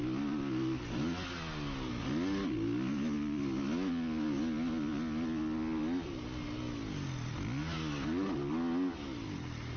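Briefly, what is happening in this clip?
Two-stroke motocross bike engine heard from a helmet camera, revving up and falling back over and over as the rider accelerates, shifts and backs off the throttle.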